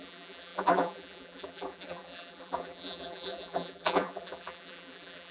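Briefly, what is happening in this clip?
Fried rice sizzling in a hot wok while a metal wok ladle scrapes and clanks against the wok again and again as the rice is stirred.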